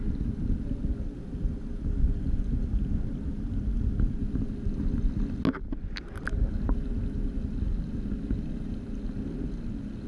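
Muffled, steady low underwater rumble heard through a GoPro's sealed underwater housing. A little past halfway there are a few sharp clicks, as hard lobster shell knocks against the housing.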